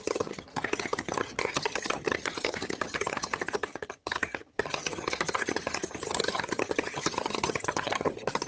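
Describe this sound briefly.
Rapid scratching and tapping with the backs of fingernails, a dense stream of quick clicks like fast typing with a few brief pauses.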